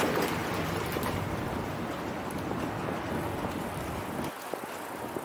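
Wind rushing over the microphone of a bicycle-mounted camera while riding, mixed with the noise of street traffic. A car horn's tail makes a louder burst right at the start, and the low wind rumble drops away about four seconds in.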